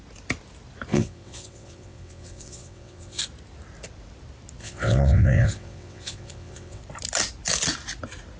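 Glossy trading cards handled between fingers: a few soft clicks and taps, then two sharp, crisp snaps about seven seconds in.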